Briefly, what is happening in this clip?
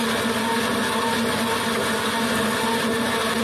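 Servo-motor-driven Craftsman 14-inch band saw running steadily.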